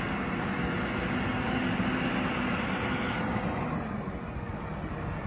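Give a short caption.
Aerial ladder fire truck's diesel engine running and pulling away.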